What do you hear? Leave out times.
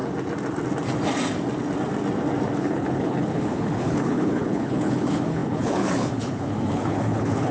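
Steady low rumble of vehicle engines running in the background.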